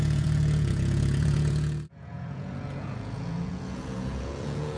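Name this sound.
car engine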